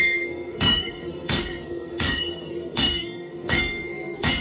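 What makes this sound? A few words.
hammer on anvil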